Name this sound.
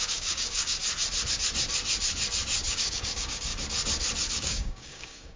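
sandpaper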